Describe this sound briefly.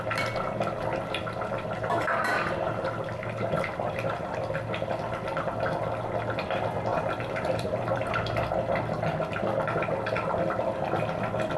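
Chicken and bottle gourd curry simmering and bubbling in an open aluminium pressure cooker.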